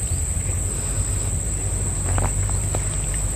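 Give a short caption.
Outdoor waterside ambience: a steady high-pitched insect drone, wind rumbling on the microphone, and occasional faint bird chirps.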